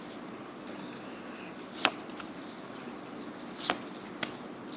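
Magic: The Gathering cards flipped through by hand: three sharp card snaps as cards are slid off the stack, over a steady background hiss.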